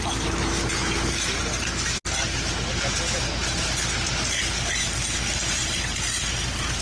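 Concrete mixer truck's diesel engine running steadily as it delivers concrete down its chute into a footing form, a low rumble throughout.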